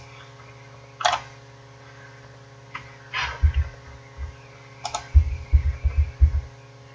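A few scattered computer mouse clicks, one of them doubled, with soft low thuds and a faint steady hum underneath.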